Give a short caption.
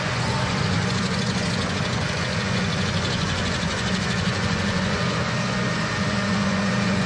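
Carlton 7015 tracked stump grinder running steadily while its cutter wheel grinds into a tree stump.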